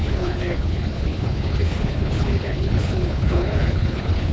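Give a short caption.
Steady low rumble of a bus heard from inside the passenger cabin, with faint voices over it.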